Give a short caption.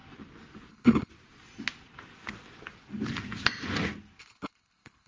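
Lengths of square steel tube being handled on a workbench.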